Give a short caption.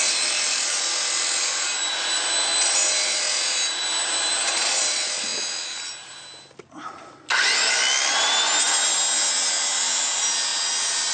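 Large electric angle grinder grinding the steel edge of a riding mower blade to sharpen it, with a high whine.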